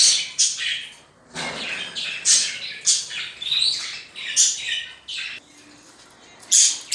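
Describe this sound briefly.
Pet budgerigar calling: an irregular run of short, high chirps, some louder and sharper than others.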